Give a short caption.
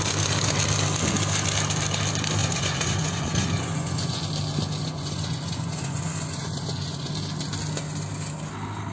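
Tractor diesel engine running steadily under load while working a field with a straw-flinging implement.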